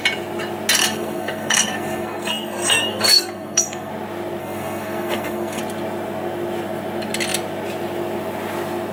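Steel clamp bars and hold-down tools being loosened and lifted off a milling machine table: a series of metallic clinks and knocks in the first few seconds, the loudest about three seconds in, then only scattered faint clicks. A steady machine hum runs underneath.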